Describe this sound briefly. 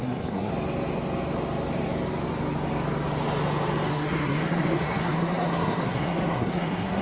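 Sawmill engine running steadily.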